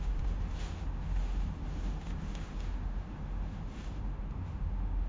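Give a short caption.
Plastic bubble wrap crinkling and crackling as it is handled, in irregular crackles.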